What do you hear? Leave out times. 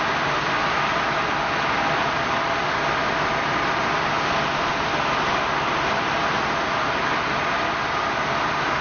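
Fire truck engine running steadily at the fire scene, a constant drone with a steady whine in it, as it drives the pump and aerial.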